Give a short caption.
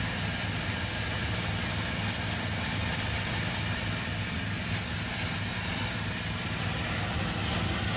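High-pressure steam cleaner blasting algae off sandstone: the steady hiss of the steam jet from the lance over the constant drone of the machine's engine and pump.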